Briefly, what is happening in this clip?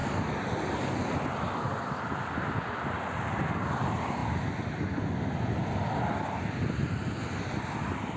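Road traffic on a multi-lane highway: cars passing close by, a steady rush of tyre and engine noise that swells and eases as vehicles go past.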